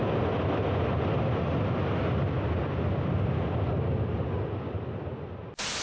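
A loud, steady, low rumbling roar, such as a tall building collapsing, fading over the last two seconds.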